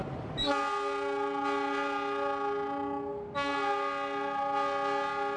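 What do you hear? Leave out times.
CC 206 diesel-electric locomotive moving slowly with its train, engine and wheel noise a steady rumble.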